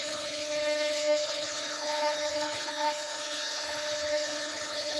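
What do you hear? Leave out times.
CNC router spindle carving a relief pattern into a wooden panel: a steady whine over a constant hiss of the bit cutting wood.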